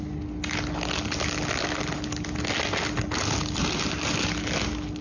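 Thin plastic jewellery pouches crinkling and rustling as a beaded necklace is packed into one and handled, starting about half a second in.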